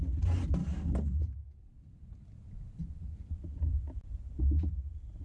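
Wind buffeting the microphone as a gusty low rumble, with a brief rustle about half a second in and a few light knocks of gear being handled in a boat.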